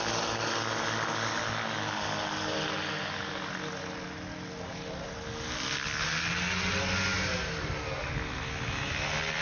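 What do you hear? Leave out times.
Quicksilver MX ultralight's two-stroke engine and pusher propeller running.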